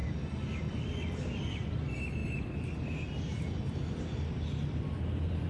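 Steady low outdoor background rumble, with a few short bird chirps in the first half.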